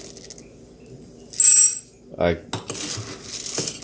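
Whole coffee beans scooped with a metal scoop from a stainless steel canister and tipped into a small ceramic ramekin, rattling and clattering. There is a sharp ringing clink about halfway through, with a low steady hum underneath.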